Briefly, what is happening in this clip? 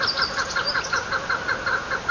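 Chukar partridge calling.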